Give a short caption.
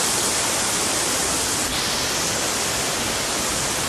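Umbrella Waterfall's falling water: a loud, steady, even rush of water.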